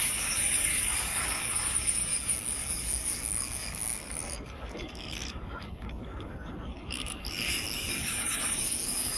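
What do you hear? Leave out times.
Spinning reel being cranked, its gears whirring as line is wound in, in two spells.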